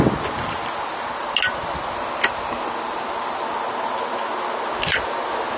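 Two sharp clicks a few seconds apart, the second louder: a cigarette lighter being struck to light a hand-rolled cigarette. Soft low puffs come near the start.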